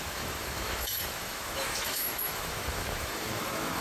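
Steady rumble and hiss of a mechanic's shop, with a sharp metallic clink about a second in and a lighter one about two seconds in.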